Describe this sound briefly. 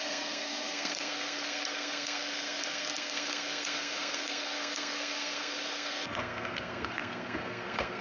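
Scattered light clicks and taps of hands handling plastic trim and a wiring connector on a pickup's front end, over a steady hum.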